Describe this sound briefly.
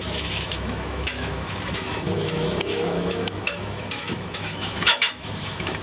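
Crisp fried snack pieces being crushed by hand into a paper plate.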